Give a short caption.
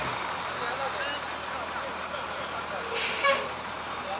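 Douglas aircraft tow tractor's engine running as it moves a Boeing 757-200.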